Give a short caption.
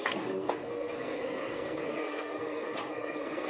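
Masking-film winding machine running, a steady mechanical hum with a few sharp clicks.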